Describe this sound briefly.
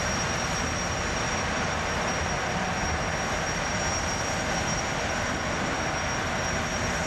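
Jetfoil gas-turbine engines running at the pier: a steady rushing noise with a thin, high, constant whine over it.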